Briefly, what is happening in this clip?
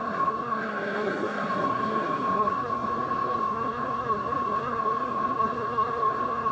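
Lodge & Shipley metal lathe running with a steady, high-pitched whine.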